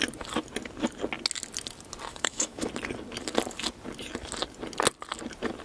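Close-miked chewing of a mouthful of sprinkle-topped, green-glazed cake: a dense run of crunches and crackles, with one louder crunch near the end.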